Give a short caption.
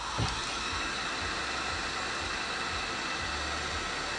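Handheld electric heat gun blowing steadily, its hot air held over wood-burning gel paste on a wooden board to scorch the wood.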